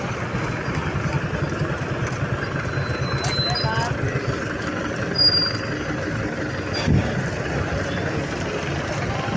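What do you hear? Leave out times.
Street ambience.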